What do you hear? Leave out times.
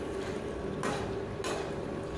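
Spatula stirring chicken frying in thick masala in a kadai, over a steady soft sizzle. A few sharp taps of the spatula against the pan.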